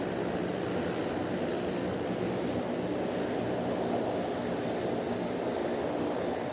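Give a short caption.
Engines of a Dash 7, a four-engined turboprop airliner, running with a steady propeller drone.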